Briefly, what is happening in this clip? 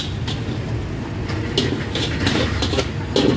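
Busy street-food stall ambience: a steady low rumble of traffic.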